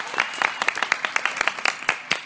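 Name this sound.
audience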